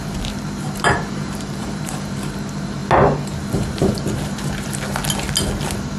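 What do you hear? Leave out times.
Metal wire whisk clinking and scraping against a glass mixing bowl as flour, egg and water are stirred into batter.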